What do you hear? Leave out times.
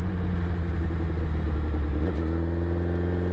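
Suzuki Hayabusa's inline-four engine through an aftermarket Racefit exhaust, heard from the saddle while riding. The revs hold steady.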